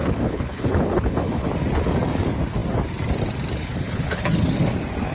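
Steady low rumble of a busy street-food cooking stall, with two light clicks about four seconds in.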